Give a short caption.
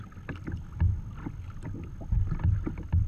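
Water splashing and lapping against the hull of a sea kayak as it is paddled through light chop, heard close up at the bow.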